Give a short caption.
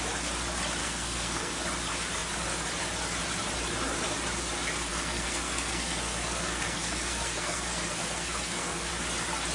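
Steady splashing and trickling of water running into a seawater fish tank, over a low steady hum.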